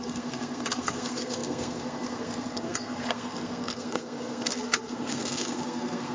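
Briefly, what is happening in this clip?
Steel rails and parts being handled on a steel machine bed, with scattered clinks, scrapes and the rustle of plastic parts bags, over a steady low hum.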